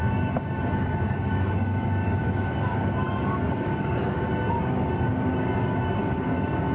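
Cabin noise of a Boeing 737-800 taxiing, heard from a window seat over the wing: its CFM56-7B jet engines run at taxi power with a steady whine of fixed tones over a low rumble.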